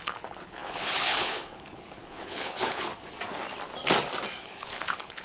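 Nylon rustling with clicks and knocks from the straps and buckles as a heavy loaded rucksack, about 30 kilos, is hoisted onto the back. There is a swish of fabric about a second in and a sharp knock about four seconds in.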